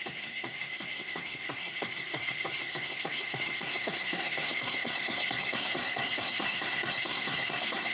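Large old twin-cylinder model steam engine running on compressed air, its crankshaft picking up speed, with a rapid, even knock on every turn, the severe knock the owner has yet to trace. A steady high hiss of air runs over it, and the knocking grows louder over the first half.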